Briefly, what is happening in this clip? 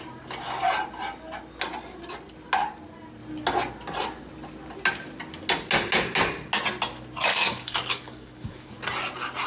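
A metal spoon scraping and clinking against a nonstick skillet while stirring a cream sauce.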